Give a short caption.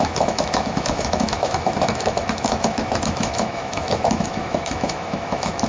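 Typing on a computer keyboard.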